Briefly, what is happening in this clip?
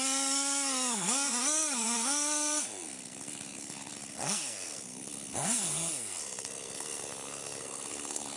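Petrol two-stroke chainsaw cutting through a large tree trunk, its engine revving up to full throttle in long bursts and dropping back to a lower, quieter pitch between them, with a couple of quick throttle blips.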